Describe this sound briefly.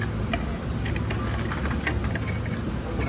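Light clicks and taps of tableware at a meal, scattered over a steady low hum.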